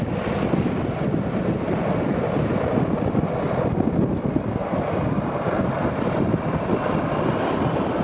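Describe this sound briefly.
Jet engines of taxiing Airbus airliners running at low taxi power, a steady rush with a faint whine, under gusty wind buffeting the microphone.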